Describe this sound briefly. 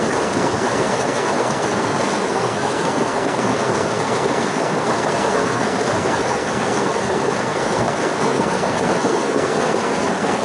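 Small stream pouring and splashing between large boulders in a little cascade, a steady rushing of water that does not let up.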